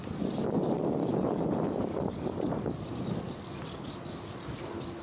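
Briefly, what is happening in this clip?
Wind buffeting the microphone of a camera riding on a moving bicycle, mixed with road and tyre noise and a few small rattles from the bike.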